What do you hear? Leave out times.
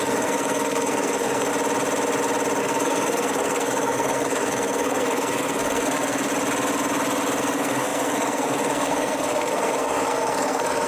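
Electric air compressor with a three-cylinder piston pump running steadily, giving an even mechanical hum that holds its pitch.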